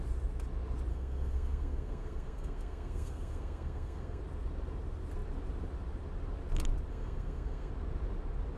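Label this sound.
car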